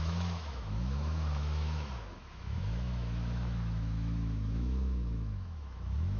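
Car engine revved up and down several times, its pitch climbing and falling, as the car sits with its front wheel dug into mud and the driver tries to drive it out.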